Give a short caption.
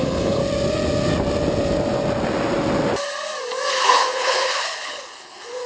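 A 225 mm FPV racing quadcopter's brushless motors and propellers whining, the pitch rising and falling with the throttle, in several short clips cut together.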